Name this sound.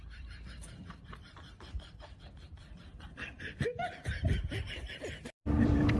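laughter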